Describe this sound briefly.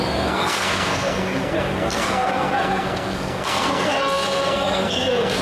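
A badminton rally in a large sports hall: repeated sharp racket strikes on the shuttlecock and shoes squeaking on the wooden court floor, with voices of players and onlookers echoing around the hall.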